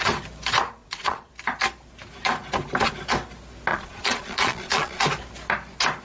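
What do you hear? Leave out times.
Knife chopping vegetables on a wooden cutting board, slicing Korean zucchini into thin strips.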